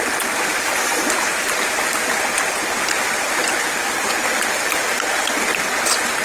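Steady rush of a flowing stream. Near the end, a few sharp clicks sound as oyster shells are handled and knocked together.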